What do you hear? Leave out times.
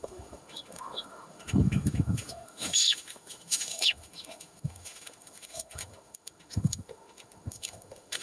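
Small birds, a Eurasian tree sparrow and a tit, at a wooden feeder: scattered light taps and pecks on the seed tray.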